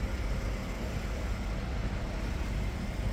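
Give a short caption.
A steady low vehicle rumble.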